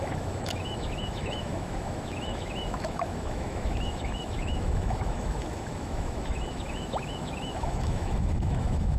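Low, steady outdoor rumble on an action-camera microphone, swelling for a moment near the end. Over it, a bird gives short series of three or four quick, high chirps every couple of seconds, with a few faint clicks between.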